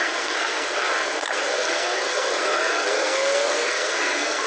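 Steady outdoor hiss with a faint distant motor slowly rising in pitch, and a single sharp click about one and a half seconds in.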